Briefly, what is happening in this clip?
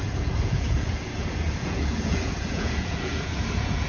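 The Overland's stainless-steel passenger carriages rolling past, with a steady rumble of wheels on the rails.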